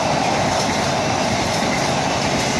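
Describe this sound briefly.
Passenger train crossing a girder bridge.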